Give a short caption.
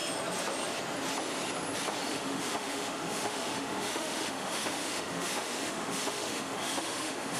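TM382D envelope film-sticking machine running, a steady mechanical clatter of its feeder and rollers with rapid ticking and faint high whines that come and go.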